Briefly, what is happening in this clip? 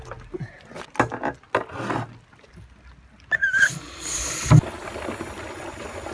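Khaki Campbell ducks quacking.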